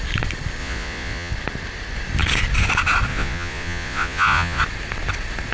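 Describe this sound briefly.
Footsteps scuffing and crunching on a rough gravelly lane.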